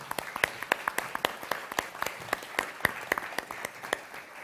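Audience applauding with many separate claps, dying away near the end.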